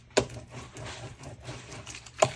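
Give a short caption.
Hand-handling of art tools on a craft mat: a paint applicator dabbing through a plastic stencil onto paper, and the stencil being lifted.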